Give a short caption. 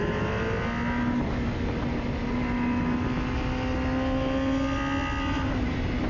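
Motorcycle engine heard from on board at speed, its pitch climbing and dropping back in several runs as the bike accelerates hard through the gears and shifts, over a steady rush of wind.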